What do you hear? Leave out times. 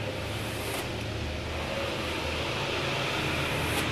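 Hair being brushed upward with a firm styling brush, giving soft rustling strokes over a steady background hiss and low hum.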